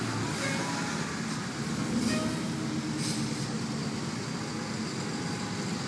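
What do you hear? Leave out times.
A line of tow trucks driving slowly past, a steady engine rumble and road noise.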